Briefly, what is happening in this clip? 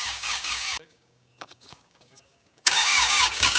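Starter cranking a freshly rebuilt Honda D-series four-cylinder on its first start attempts: a short crank.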